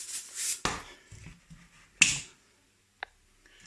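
Sea salt shaken from a plastic drum onto a bowl of chips: a faint hiss of grains, with a sharp click about a second in and a louder one just after two seconds.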